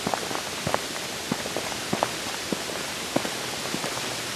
Kintai, Lithuania, a walk to art residence
Going through the forest and stadium from the beach to Kintai art residence